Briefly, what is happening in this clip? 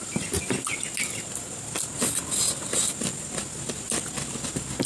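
Eating sounds: scattered small clicks and smacks of chewing and of metal forks picking at noodles on a banana-leaf plate.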